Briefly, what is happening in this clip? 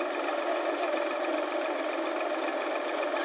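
Sonalika tractor's diesel engine running steadily, driving a hitched thresher used for threshing chickpeas, in an even mechanical whir.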